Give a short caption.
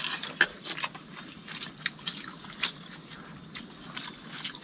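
A person chewing and eating close to the microphone.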